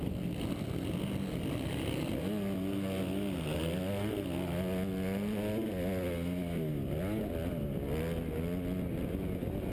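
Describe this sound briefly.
Motocross bike engine at race pace, revving hard and dropping off over and over as the rider works the throttle and gears.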